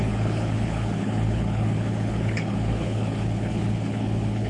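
Tractor diesel engine running steadily: a low, even drone that does not rise or fall.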